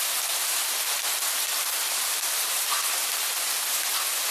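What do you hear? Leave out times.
Steady rain falling: a dense, even hiss with many separate drop taps scattered through it.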